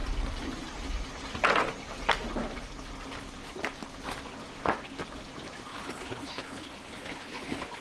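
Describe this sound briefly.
Loose dark granular material poured from a paper sack into a woven bamboo basket.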